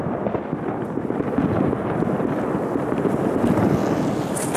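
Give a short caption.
Steady crackling din of fireworks going off all around.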